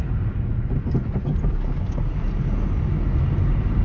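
Steady low rumble of wind and road noise from a vehicle in motion, heard from on board.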